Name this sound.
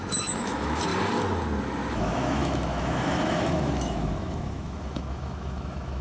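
vehicle engine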